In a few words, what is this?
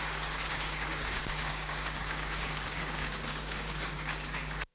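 applause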